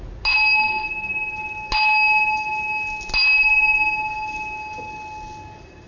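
Metal altar prayer bell struck three times about a second and a half apart, each strike ringing out and slowly fading, the last dying away over a few seconds: the bell used when making an offering at an ancestral altar.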